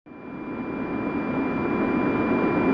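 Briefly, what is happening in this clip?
Jet aircraft engine noise.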